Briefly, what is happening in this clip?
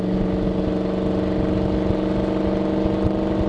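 Car exhaust at a steady idle.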